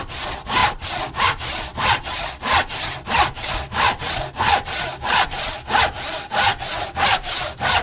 Wood saw cutting wood